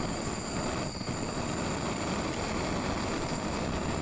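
Handheld gas torch burning with a steady hiss as it heats a bent section of a sickle mower's cutter bar. Wind buffets the microphone with an uneven low rumble.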